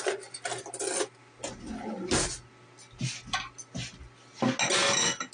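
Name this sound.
cutlery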